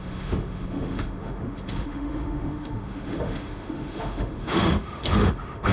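A few faint knocks over a low steady hum, then about four and a half seconds in, four short breathy puffs roughly half a second apart: blowing sanding dust out of the freshly cut dash opening.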